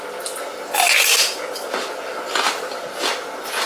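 A raw celery stick bitten with one loud, crisp crunch about a second in, then chewed with a run of softer crunches.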